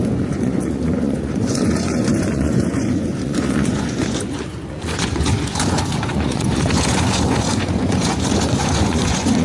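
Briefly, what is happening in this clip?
Rolling suitcase wheels rumbling over a rough pebbled concrete sidewalk.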